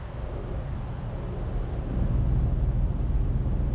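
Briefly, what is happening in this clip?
A car running: a steady low engine rumble and hum, with even road or cabin noise and no sudden sounds.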